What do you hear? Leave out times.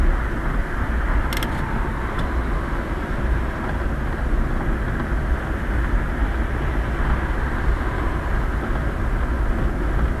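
Steady rumble of a Quest velomobile rolling along a wet road, heard from inside its shell under the hood.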